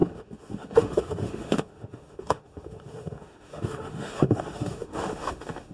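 Hands rummaging in a cardboard box packed with shredded paper filler: paper rustling and crinkling, with cardboard flaps scraping and a few sharp knocks.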